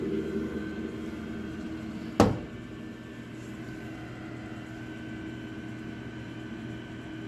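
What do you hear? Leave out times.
Steady hum of running workshop machinery with a few held tones.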